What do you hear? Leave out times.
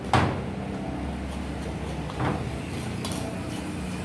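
A few short clinks of ceramic plates and bowls as cooked fish is picked apart and put in a bowl by hand.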